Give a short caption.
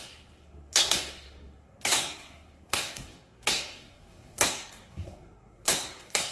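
Hand staple guns snapping staples into the wooden edges of a frame to fasten a sheet of hanji paper, two tools working at once.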